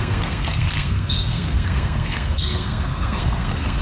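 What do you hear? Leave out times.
Steady low rumble of flowing river water and wind on an action camera's microphone, with a few short high chirps and faint clicks.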